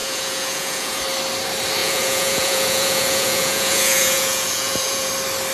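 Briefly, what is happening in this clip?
Craftsman vacuum running steadily with a constant motor whine, its floor tool drawn back and forth over carpet so the suction noise swells and fades with each stroke.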